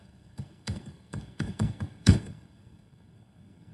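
Typing a password on a computer keyboard: about nine quick keystrokes in a little over two seconds, the last one the loudest, then the typing stops.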